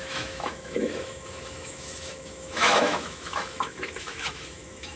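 Asian elephant puffing breath through its trunk about three seconds in as it takes fruit from a hand, with a sharp click at the start and a few soft knocks and snuffles around it.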